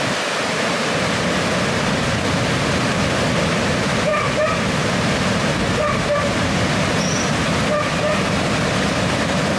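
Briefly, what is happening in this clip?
Woodland ambience.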